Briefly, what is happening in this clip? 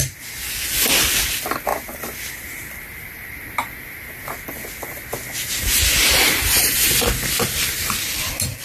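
Handling sounds of a 3.5 mm audio cable being plugged into jacks: scattered clicks and knocks, with rustling and a few brief hissing rubs.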